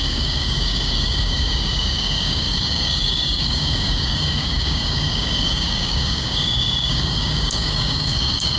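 Night chorus of crickets and other insects: a steady high trill at several pitches, with one voice briefly louder twice, and a few faint clicks near the end.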